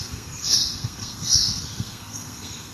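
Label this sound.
bird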